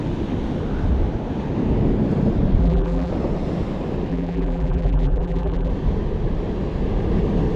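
Steady wash of ocean surf on the shore, with wind noise on the microphone.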